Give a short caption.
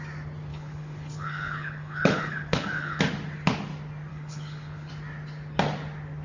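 Crows cawing repeatedly over a steady low hum, with sharp knocks cutting through.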